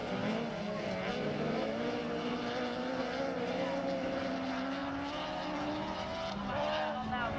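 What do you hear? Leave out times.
Several autograss special buggies racing together on a dirt track. Their engines overlap, each rising and falling in pitch as the drivers accelerate and lift through the bends.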